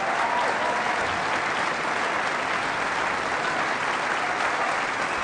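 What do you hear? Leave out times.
Concert-hall audience applauding steadily.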